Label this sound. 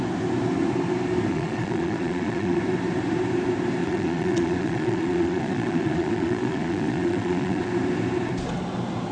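cooking pan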